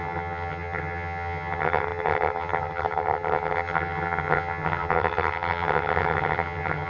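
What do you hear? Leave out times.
Motorcycle engine running under way, its note rising and falling with the throttle on a winding road.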